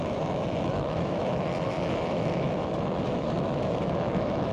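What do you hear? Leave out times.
A pack of 150cc karts' small engines running together in one steady, unbroken drone.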